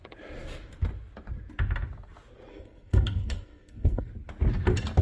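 Irregular knocks and thuds from someone moving around a derelict building's rooms, loudest about three seconds in and again near the end.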